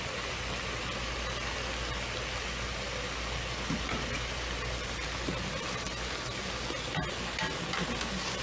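Sliced zucchini frying in a pan with a soft, steady sizzle, and a few light clicks of a wooden spatula against the pan, the sharpest about seven and a half seconds in.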